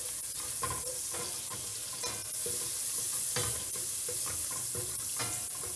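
Chopped onion and chili flakes sizzling as they fry in butter and olive oil in a stainless steel pot, with a spatula stirring and scraping against the pot. The sizzle stops abruptly near the end.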